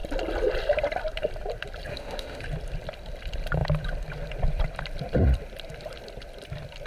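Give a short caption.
Muffled water gurgling and sloshing, heard through a GoPro held underwater, swelling and fading.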